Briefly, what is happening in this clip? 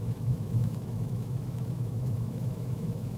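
Steady low rumble of a car's engine and tyres, heard from inside the cabin while driving along a street.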